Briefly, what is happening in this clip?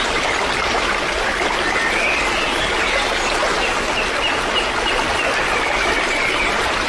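Steady rushing of running water.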